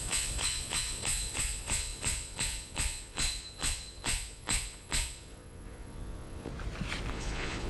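A tent stake being hammered into the ground: about twenty sharp blows, three or four a second, each with a metallic ring. The blows stop about four and a half seconds in.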